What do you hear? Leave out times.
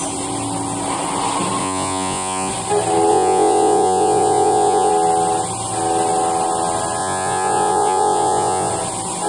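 Puma SMX 3100ST mill-turn centre machining a part under flood coolant: a steady whine of several tones over a hiss of coolant spray.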